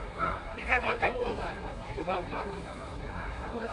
Zhongshan S. Rd., Taipei - Protest
Protest, Roads closed, Sony PCM D50 + Soundman OKM II